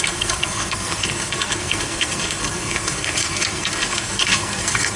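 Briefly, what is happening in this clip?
Two badgers feeding: many small irregular clicks and crunches of chewing, over a steady low hum.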